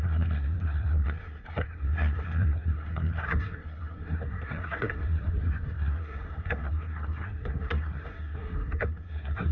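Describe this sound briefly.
Wind buffeting the microphone, with water splashing and slapping against the hull of a Laser sailing dinghy on choppy water, punctuated by frequent short knocks.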